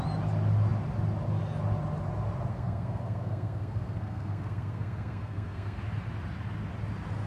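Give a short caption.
Federal Sign & Signal Model 7 electromechanical siren, installed 1954, winding down slowly after a full alert: a low, wavering drone.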